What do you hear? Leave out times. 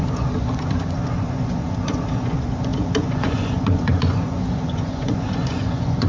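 Scattered light clicks and taps, a few at a time, from small objects being handled, over a faint steady hum.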